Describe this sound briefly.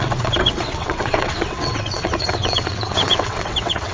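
A brood of domestic ducklings peeping constantly, many short high-pitched peeps overlapping one another.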